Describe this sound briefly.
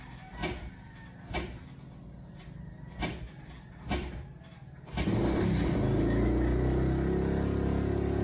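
Roosters crowing in the background.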